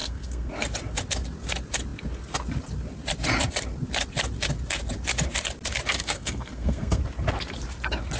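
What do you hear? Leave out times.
Kitchen scissors snipping through a whole leaf of spicy cabbage kimchi in quick cuts: runs of sharp clicks in several bursts, with short pauses between.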